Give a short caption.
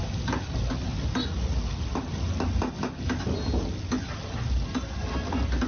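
Chicken frying in a black metal karahi (wok) with a steady sizzle, while a long metal spatula stirs it, clacking and scraping against the pan in irregular strikes over a steady low rumble.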